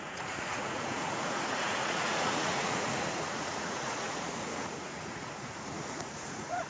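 Ocean surf breaking and washing up a sandy beach, swelling to its loudest about two and a half seconds in and then easing off. A short high chirp sounds near the end.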